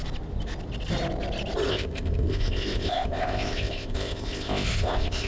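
Chickens clucking in short, scattered calls over a steady low rumble of wind on the microphone.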